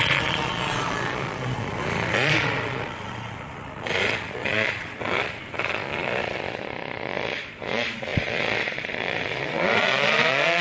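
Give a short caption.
Yamaha RX-King two-stroke motorcycles ridden hard: the engine note climbs and falls as they rev through the gears and pass.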